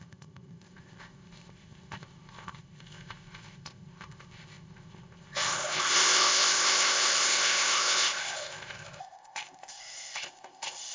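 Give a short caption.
Cordless electric ratchet spinning out the 10 mm fluid-pan bolts in a series of short bursts.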